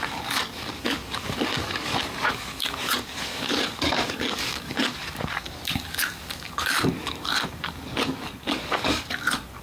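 Close-miked chewing of food: a rapid, irregular series of wet crunches and mouth clicks, several a second.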